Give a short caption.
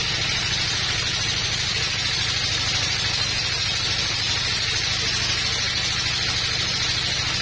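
Sawmill bandsaw running steadily while its blade rips a teak log lengthwise into a slab: a constant low machine drone with a higher hiss over it.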